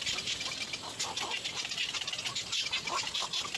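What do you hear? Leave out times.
Little egret chicks calling in the nest: a rapid clicking chatter throughout.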